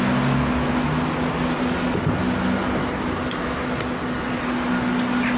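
Steady low hum of a vehicle engine running nearby, with a short knock about two seconds in as a car's rear door is opened.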